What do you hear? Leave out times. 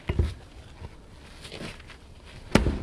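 Leveraxe splitting axe chopping firewood on a chopping block.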